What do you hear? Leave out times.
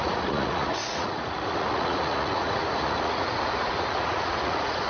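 Semi tractor-trailer's diesel engine running as the truck pulls away.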